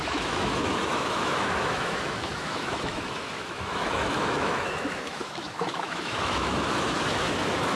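Sea waves washing in, swelling and fading three times.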